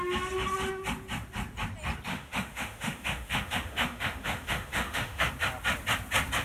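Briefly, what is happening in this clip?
LMS Royal Scot class three-cylinder 4-6-0 steam locomotive working a train.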